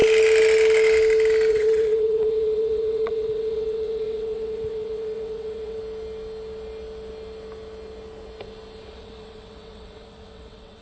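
Tuning fork on a wooden resonance box ringing after a mallet strike: a single pure, steady tone that fades slowly and evenly. Higher, brighter ringing above it dies away about two seconds in.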